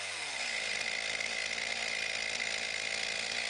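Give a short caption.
Husqvarna 242 two-stroke chainsaw held at full revs with the chain spinning free. The throttle is released and the pitch falls away to a rough idle.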